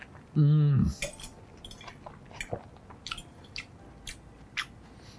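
A short hum from a man with his mouth full, about half a second in, then a metal fork clicking and scraping against a plate as it cuts through baked stuffed zucchini, in a run of quick small clinks.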